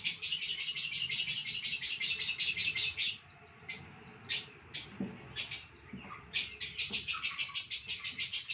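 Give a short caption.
Budgerigars chirping.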